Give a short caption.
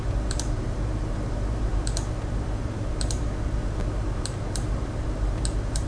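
Computer mouse clicking: about nine short, sharp clicks at irregular intervals, over a steady low hum.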